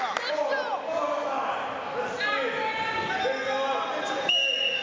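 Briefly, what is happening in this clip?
Spectators and coaches calling out in an echoing school gym during a wrestling bout.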